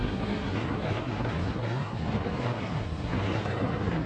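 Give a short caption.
Polaris Sportsman 570 ATV's single-cylinder engine running as the quad is ridden over rough field tracks.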